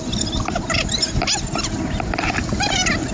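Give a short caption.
Sea water lapping and splashing against a waterproof camera held at the surface, with many sharp clicks of water hitting the housing.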